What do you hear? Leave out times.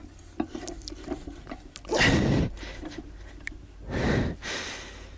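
Scattered knocks and metal clicks of a steering knuckle being fitted onto a rebuilt front axle.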